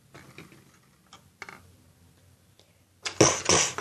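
Light plastic clicks and taps of a LEGO minifigure being handled and set down on a tabletop, a few faint ones in the first two seconds, then a louder rubbing scrape about three and a half seconds in.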